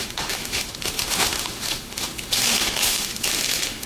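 Packaging crinkling and rustling as it is handled, with a louder stretch of crinkling about two and a half seconds in.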